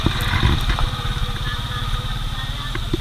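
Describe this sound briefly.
A motorcycle engine running low, under a steady high-pitched buzz.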